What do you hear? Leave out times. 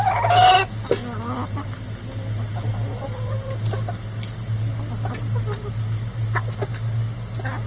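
A flock of chickens clucking and calling.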